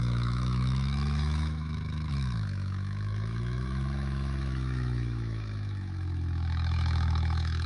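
John Deere tractor's diesel engine running under heavy throttle as the tractor rears up on its rear wheels in a wheelie. The revs sag twice and climb back each time.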